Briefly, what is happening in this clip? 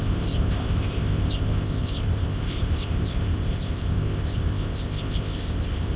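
Steady low rumble of an Electroputere LDE 2100 diesel locomotive's Sulzer engine.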